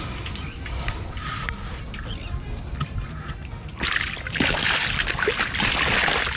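A released common snook thrashing and splashing in shallow water at the edge of a boat ramp, starting about three and a half seconds in, with a few sharp slaps of its tail.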